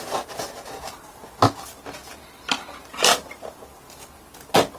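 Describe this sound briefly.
Hard plastic parts of a Play-Doh toy oven being handled and opened: scattered clicks, taps and light knocks.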